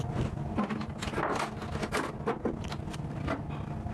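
Metal paint cans knocking and clanking as they are handled and shifted, a dozen or so short knocks, some ringing briefly. Under them runs a steady low hum of ship's machinery.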